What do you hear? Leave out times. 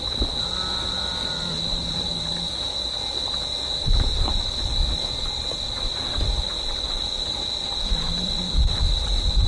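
Steady, high-pitched chorus of night insects, a single unbroken trill. A few dull low thumps are heard.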